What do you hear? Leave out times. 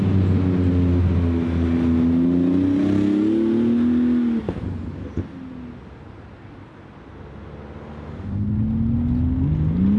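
Porsche 991 GT2 RS's twin-turbo flat-six accelerating hard, its pitch climbing and stepping down through several gear changes.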